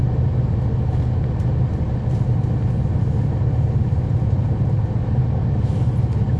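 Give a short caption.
Inside a 2011 NABI 40-SFW transit bus: its Cummins ISL9 straight-six diesel runs steadily at low revs.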